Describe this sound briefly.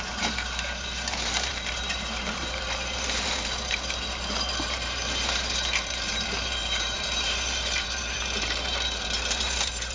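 Bolt feeder with a reciprocating ram elevator and a straight-line vibratory orientor running: a steady low hum under continual metallic clinking and rattling of steel bolts.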